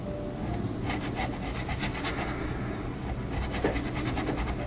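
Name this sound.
felt-tip pen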